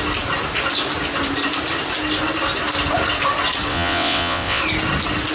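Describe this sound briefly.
Heavy rain falling steadily.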